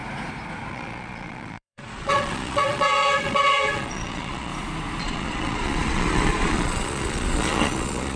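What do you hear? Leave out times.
Heavy trucks and a bus driving past on a road.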